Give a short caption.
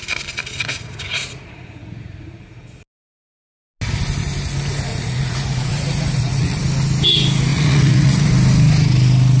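Arc welding on a motorcycle exhaust.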